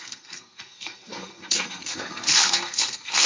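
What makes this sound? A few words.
card pack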